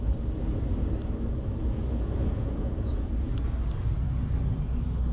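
Steady low rumble inside a moving cable-car gondola: wind and the cabin running along its cable, with one faint tick.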